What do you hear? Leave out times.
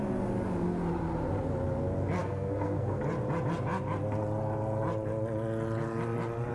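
BMW R1200 GS boxer-twin motorcycle engine with a straight-pipe exhaust, running under way.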